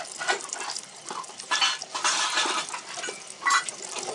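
Bajji frying in hot oil in a steel kadai: a crackling sizzle, louder for about a second a couple of seconds in, with metal clinks of kitchen utensils.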